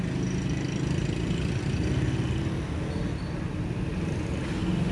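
Steady street noise with the low, even hum of a running engine and passing traffic.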